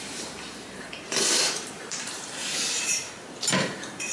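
Close-up eating sounds: a loud noisy burst of chewing or slurping about one and a half seconds in and a softer one around three seconds, with a sharp click of utensils against a dish near the end.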